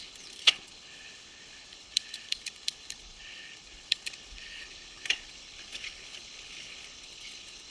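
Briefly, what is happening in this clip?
Mountain bike rolling on a paved path.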